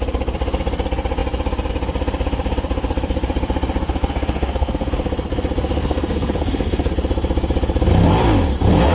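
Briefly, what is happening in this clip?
1995 BMW R1100RS's boxer twin idling steadily.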